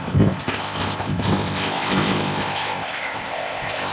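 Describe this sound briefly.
Diesel engine of an orange Kubota farm tractor working hard under load, its pitch rising and falling as the load changes.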